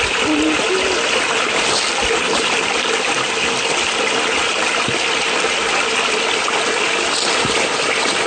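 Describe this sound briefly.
Shallow creek trickling over rocks, a steady watery hiss, with a few short sharp clicks over it.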